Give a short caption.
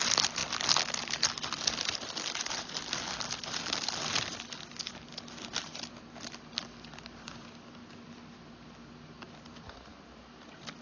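Clear plastic packaging bags crinkling and rustling in irregular bursts as they are handled and opened, with an occasional sharp knock.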